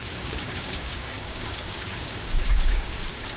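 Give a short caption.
Steady rain hissing down, with several low rumbles rising and fading.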